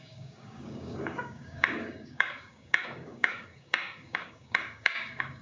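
Kitchen knife slicing a mushroom cap on a wooden cutting board. The blade knocks sharply on the board about twice a second, starting about one and a half seconds in.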